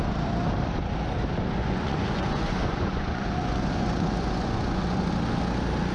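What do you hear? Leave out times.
Go-kart engine running under racing load, its pitch rising and falling as the kart brakes and accelerates through corners, over a dense rumble of engine and wind on the onboard microphone.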